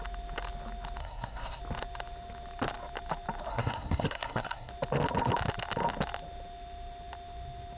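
Handling noise from a camera being set up on a tripod: a string of clicks, knocks and clatter, busiest with a burst of rattling about five to six and a half seconds in, over a steady faint electrical hum.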